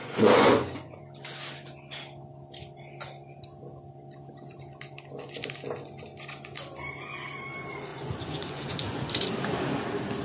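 Hands handling slingshot parts and tools on a hard stone tabletop: one loud knock about half a second in, then scattered faint clicks. A soft rustling hiss grows over the last few seconds.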